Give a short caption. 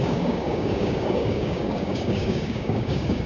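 Freight train rolling past at close range, its wagon wheels clicking over the rail joints in a loud, steady run.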